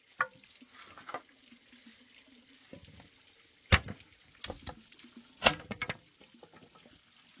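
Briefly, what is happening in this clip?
A machete chopping thin wooden sticks against a wooden block to cut points on them.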